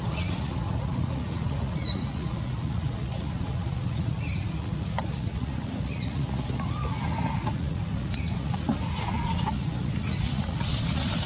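A forest bird giving six short, high chirps, each dipping slightly in pitch, about two seconds apart, over a steady low background rumble. A couple of lower calls come in the middle, and a single sharp knock about eight and a half seconds in is the loudest moment.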